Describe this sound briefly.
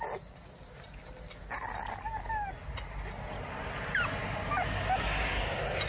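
Young white baekgu puppies giving faint, scattered whimpers and squeaks.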